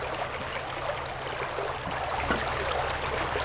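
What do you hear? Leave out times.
Steady rush of a flowing stream, a continuous watery hiss.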